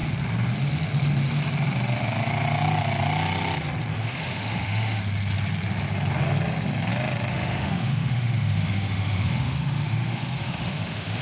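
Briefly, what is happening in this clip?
Several demolition derby cars' engines running and revving together, their pitches rising and falling as the cars drive and ram one another.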